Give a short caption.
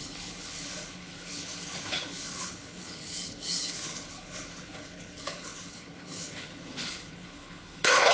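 Packaging wrap rustling and crinkling as a cast aluminium cooking pot is pulled out of its box and unwrapped, with light clinks of the metal pot.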